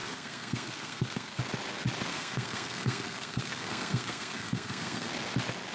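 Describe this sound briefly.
Computer mouse in use at a desk.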